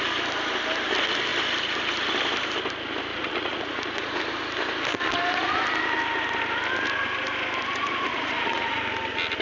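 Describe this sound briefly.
Motorcycle ride with the engine running steadily under constant road and wind noise. A person's voice comes and goes over it several times.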